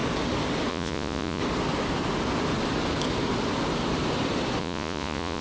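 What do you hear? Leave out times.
Mountain stream rushing steadily, with a few faint high clicks.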